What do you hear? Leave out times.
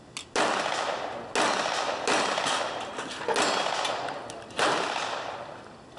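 Handgun shots at a range.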